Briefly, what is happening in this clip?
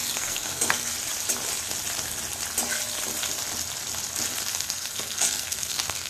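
Potato wedges and green chillies sizzling steadily in hot oil with panch phoron in a metal kadai, with a metal spatula scraping and knocking against the pan as they are stirred.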